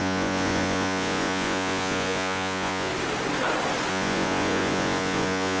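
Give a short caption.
A sailing yacht's inboard engine running steadily at low revs while motoring, a constant low hum.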